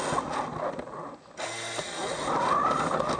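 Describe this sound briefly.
Small electric motor of a toy car whining, its pitch rising and falling over and over as it speeds up and slows down, with the wheels and gears rattling over a hard wooden floor. The sound cuts off abruptly several times.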